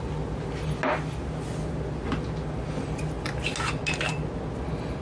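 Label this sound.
pouring liquid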